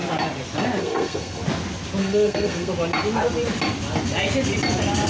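Butcher's knife slicing and scraping hide off a cow's head, with irregular sharp clicks and taps of the steel blade. Faint voices in the background.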